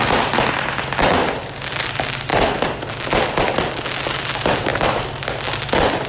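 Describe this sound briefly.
Fireworks and firecrackers going off in a continuous rapid crackle of bangs.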